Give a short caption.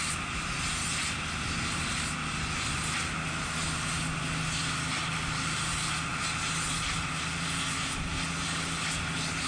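Valtra tractor engine running steadily under load as it pulls baling and wrapping machinery through the field, with a regular, evenly spaced clatter from the machine's moving parts.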